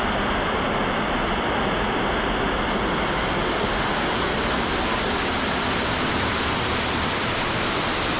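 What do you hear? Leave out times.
Waterfall rushing.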